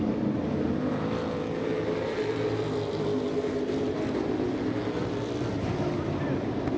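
A pack of Super Pro race trucks at racing speed, several engines running together loud and steady, their pitches drifting slowly up and down as the trucks work through the turns.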